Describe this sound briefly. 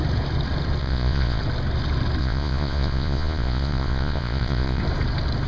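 Yamaha 115 outboard motor running steadily as the boat moves across the lake, a constant low drone with water noise underneath.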